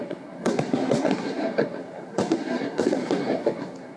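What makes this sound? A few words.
firework cake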